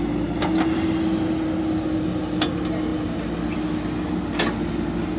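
JCB 3DX backhoe loader's four-cylinder diesel engine running steadily under load as the machine works, with a few sharp knocks about half a second in, two and a half seconds in and four and a half seconds in.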